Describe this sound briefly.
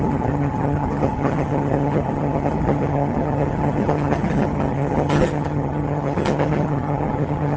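Running noise of a JR 103-series electric train heard from inside the car.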